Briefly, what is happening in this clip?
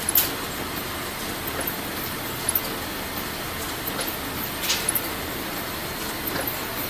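Two-color offset printing press running with its inking rollers turning: a steady mechanical noise, broken by a few sharp clicks.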